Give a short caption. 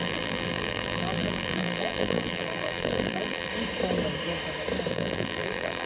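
Electric hand mixer running steadily at speed, its beaters whipping cream in a stainless steel bowl.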